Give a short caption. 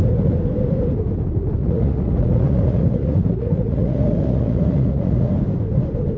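Strong wind buffeting the microphone, over the low rumble of a Boeing 737-800's CFM56 jet engines on final approach. The rumble is loud and unbroken, wavering a little in pitch.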